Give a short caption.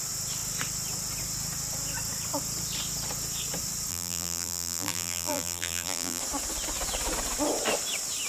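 A flock of free-range chickens clucking and chirping as they feed.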